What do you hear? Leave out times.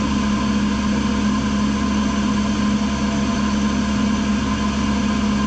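Single-engine piston airplane's engine and propeller running steadily in flight, heard inside the cabin as a loud, even drone that holds one pitch throughout.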